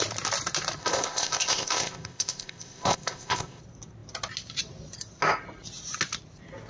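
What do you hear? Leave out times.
Clear plastic packaging and a zip-lock bag crinkling as they are handled, in irregular bursts with short pauses, and a few sharp clicks.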